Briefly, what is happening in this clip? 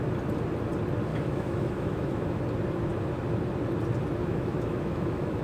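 Steady low engine hum heard inside a vehicle's cab, with the engine idling, and a few faint clicks.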